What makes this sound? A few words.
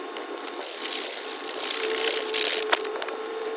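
sandpaper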